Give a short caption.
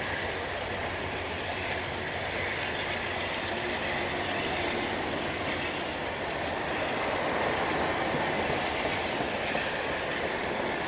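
Amtrak Superliner bilevel passenger cars rolling slowly past as the train pulls away from the station: a steady rumble of steel wheels on rail with light clickety-clack.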